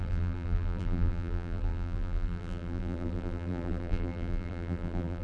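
Freight train of tank wagons rolling past close by: a steady low rumble of steel wheels on the rails, with a few light knocks and a brief faint squeal about three and a half seconds in.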